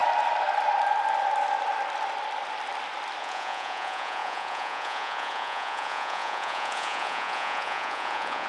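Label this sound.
applause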